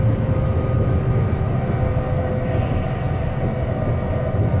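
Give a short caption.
Interior running sound of a Kintetsu 9820 series electric train: wheels rumbling on the rails under a steady motor whine that slowly drops in pitch.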